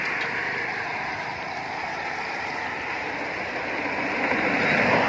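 Swift floodwater rushing and churning past a concrete edge: a steady rush of water that grows a little louder near the end.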